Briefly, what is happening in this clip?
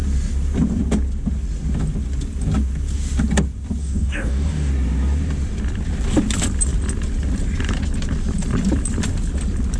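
Jeep engine running in low gear as it crawls over a rough dirt trail, a steady low rumble with scattered rattles and knocks from the vehicle bouncing over bumps.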